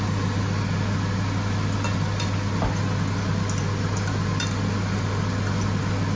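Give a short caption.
Food sizzling and simmering in pans on an electric hob, a noodle omelette frying and a curry sauce bubbling, over a steady low hum, with occasional small clicks and pops.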